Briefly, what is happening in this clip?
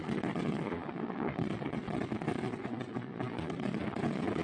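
Aerial firework shells bursting in a dense, rapid barrage of bangs and crackle.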